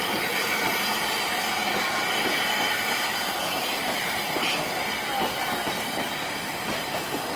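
Narrow-gauge steam train passing and pulling away round a curve: steam hissing and the carriage wheels clicking over rail joints, the clicks coming more often in the second half as the sound slowly fades.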